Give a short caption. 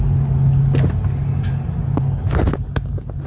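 Scattered clicks and knocks of wiring and connectors being handled in an RV battery compartment.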